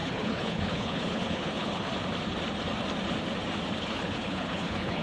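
Tubewell water gushing from a discharge pipe and splashing into a concrete tank, a steady rushing noise.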